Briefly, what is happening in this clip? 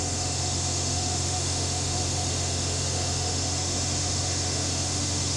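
Steady electrical hum, low and unchanging, with a thin steady whine above it and a background hiss.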